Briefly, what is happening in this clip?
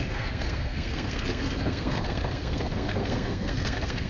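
Wind buffeting the microphone of a chest-mounted GoPro on a moving mountain bike, over tyres rolling on dirt and loose gravel. Scattered clicks and rattles come from the Giant Fathom 2 hardtail's frame and drivetrain over the rough trail.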